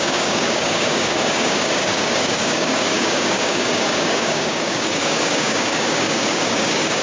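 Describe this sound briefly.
Waterfall pouring onto rocks and a pool, heard from right beside it: a loud, steady rush of falling water.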